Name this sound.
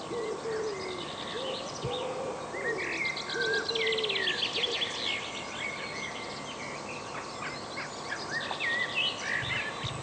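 steam locomotive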